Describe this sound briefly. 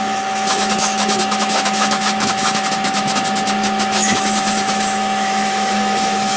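Gravity-feed compressed-air spray gun spraying paint.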